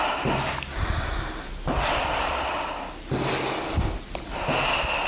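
A woman breathing hard and audibly during exercise, about four faint breaths, with a few soft thuds of her feet on the floor.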